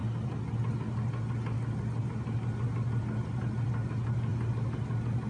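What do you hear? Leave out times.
Home-built magnet engine running steadily: its flywheels, crankshaft and linkages spin with a low steady hum and a fast mechanical rattle.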